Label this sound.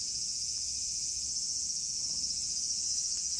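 cat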